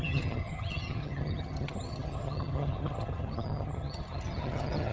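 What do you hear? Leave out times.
Small birds chirping and singing in short, scattered phrases over a low, uneven outdoor rumble.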